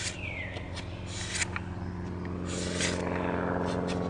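Opinel folding knife's blade drawn along 1200-grit sandpaper on a wooden sharpening jig, as finishing strokes to put an edge on it. Three short scraping strokes, about a second and a half apart.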